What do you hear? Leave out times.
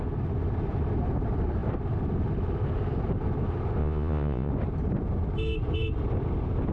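Motorcycle engine running steadily under way, over a dense low rumble of road noise.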